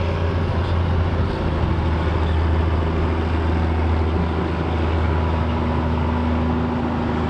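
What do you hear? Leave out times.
Case IH 1455 XL tractor's six-cylinder diesel running hard and steady while pulling a weighted sled.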